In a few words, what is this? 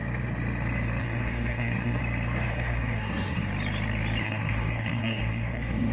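diesel engine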